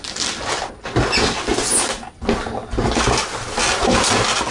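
Packaging rustling and crinkling, with light clicks and knocks, as items are handled and unwrapped. The sound comes in uneven bursts with short pauses.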